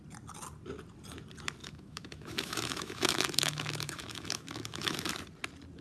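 Close-miked crunching as a person bites and chews crisp food. The crunches come as a rapid, irregular crackle, loudest and densest in the middle and latter part.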